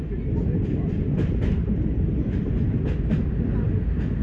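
Class 104 diesel multiple unit running along the line, heard from the driver's cab: a steady low rumble of its underfloor diesel engines and running gear, with frequent, irregular sharp clicks of the wheels on the track.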